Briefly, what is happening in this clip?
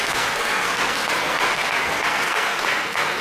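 Audience applauding.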